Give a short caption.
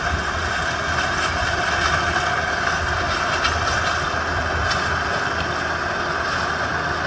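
Yanmar YT490A tractor's diesel engine running steadily under load while it drives a rotary tiller through the soil.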